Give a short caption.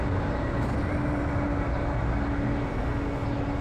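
Road traffic noise heard from a moving bicycle: a loud, continuous wash of passing vehicles.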